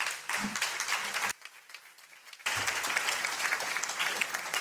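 Audience applauding, with a break of about a second in the middle.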